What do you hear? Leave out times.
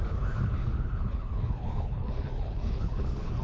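Wind buffeting a GoPro's microphone while the bike is ridden at race pace: a loud, steady low rumble, with a fainter tone wavering up and down over it.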